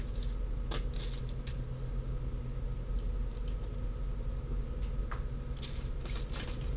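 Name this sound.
hand tools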